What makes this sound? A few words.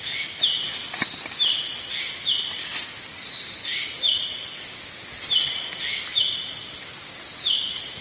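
insects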